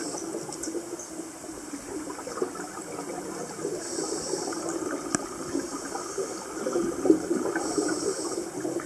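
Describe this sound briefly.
Scuba breathing heard underwater: a steady crackle of bubbles and water.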